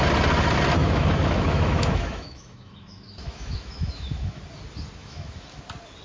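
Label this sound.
scooter engine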